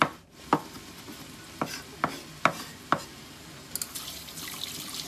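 Chef's knife chopping garlic cloves on a wooden cutting board: about seven sharp, uneven knocks of the blade on the board, then a faint hiss near the end.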